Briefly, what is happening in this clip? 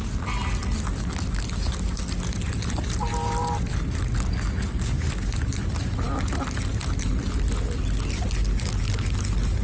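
Several rabbits chewing and crunching crisp leafy greens and stems.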